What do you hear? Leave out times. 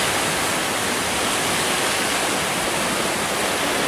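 Sea surf washing and breaking among shoreline boulders.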